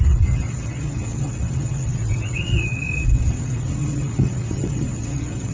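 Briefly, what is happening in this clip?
Steady high-pitched hiss over a low hum.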